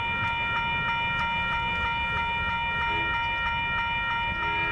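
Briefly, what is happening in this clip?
EMD DE30AC diesel locomotive sounding its multi-note air horn as it approaches a grade crossing: several long blasts and one short one.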